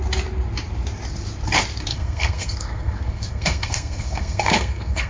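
A kitten's paws and claws scuffling on a concrete floor, heard as faint scattered scuffs and light clicks over a low background hum.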